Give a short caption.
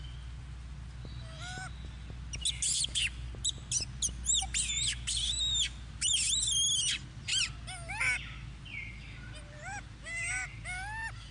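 Young macaque screaming in distress.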